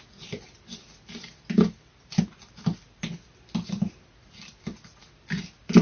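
Soft eating sounds: a spoon clicking and scraping in a small plastic dessert tub, along with mouth noises of eating. These come as irregular short clicks, about two a second.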